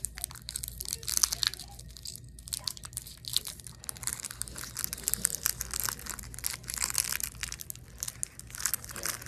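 Wrapper of a MrBeast Bar chocolate bar crinkling and crackling as fingers pick at it and squeeze it, in a quick run of sharp crinkles broken by short pauses.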